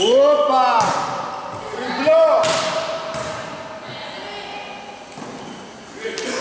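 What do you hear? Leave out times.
Volleyball being struck and hitting the gym floor with sharp thuds, amid high-pitched shouts and calls from the players and spectators.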